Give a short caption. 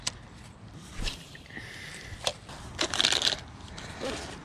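Rustling, crinkling and light clicks of fishing gear being handled and packed into a canvas tackle bag.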